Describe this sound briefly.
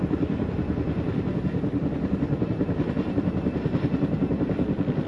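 Helicopter hovering to dip a firefighting water bucket on a long line, its rotors beating steadily.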